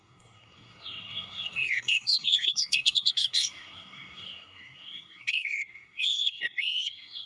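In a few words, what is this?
magpie-robin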